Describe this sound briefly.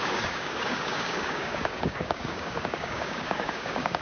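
Sailboat under way: water rushing and splashing along the hull, with wind buffeting the microphone and many short splashy ticks.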